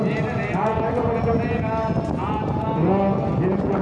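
A voice singing a devotional chant in long, gliding held notes over a fast, rhythmic percussion beat.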